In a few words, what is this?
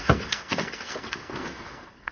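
siren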